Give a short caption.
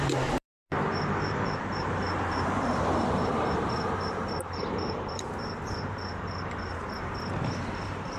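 Street noise while riding a bicycle.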